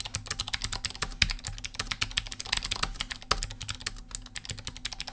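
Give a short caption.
Continuous two-handed typing on a Vissles LP85 low-profile keyboard with optoelectric scissor switches.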